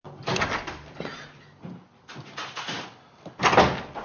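Paper rustling as the pages of a folder are turned, then a louder door opening shortly before the end.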